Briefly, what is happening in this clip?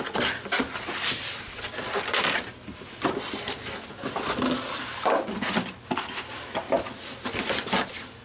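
Cardboard box being unpacked: flaps scraping and rubbing as they are folded back, and moulded pulp packing inserts pulled out and set down, in irregular scrapes, rustles and knocks.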